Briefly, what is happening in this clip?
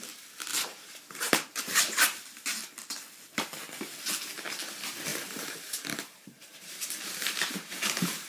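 A cardboard box and its packing being handled: irregular rustling and scraping with many sharp crinkles and taps.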